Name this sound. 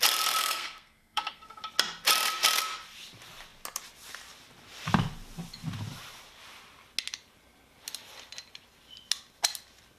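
power tool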